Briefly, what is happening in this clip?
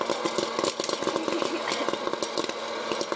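Kettle popcorn machine popping a batch: a dense, rapid crackle of kernels bursting over the steady hum of the machine's motor.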